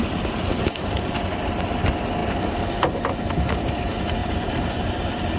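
GM 5.3-litre V8 idling, heard close to the exhaust manifold, with a ticking exhaust leak where the rear manifold bolt has snapped off in the cylinder head.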